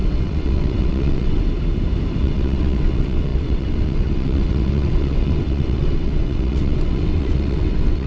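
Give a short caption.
Cabin noise of a Boeing 777-200 airliner on final approach, heard from a front-row window seat. A steady, dense low rumble of airflow and the twin engines, with faint steady whining tones higher up.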